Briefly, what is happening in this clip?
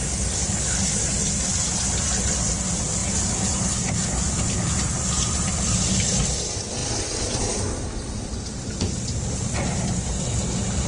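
Handheld shower head spraying steadily onto a person wearing a fur jacket.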